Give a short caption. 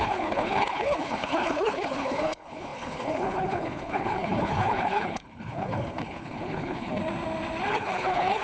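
RC speedboat motor whining at speed, its pitch wavering up and down as the throttle and the hull's contact with the water change.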